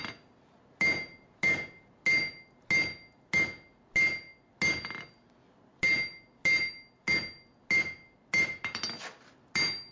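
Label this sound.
hammer on anvil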